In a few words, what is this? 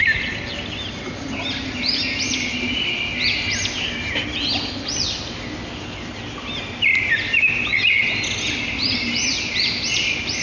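bird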